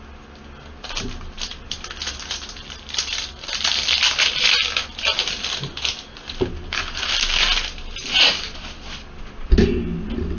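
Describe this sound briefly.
Foil trading-card pack wrappers being torn open and crinkled by hand, in repeated bursts of crinkling with pauses between, and a few soft thumps.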